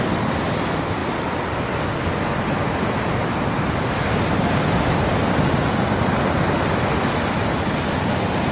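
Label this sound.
ocean surf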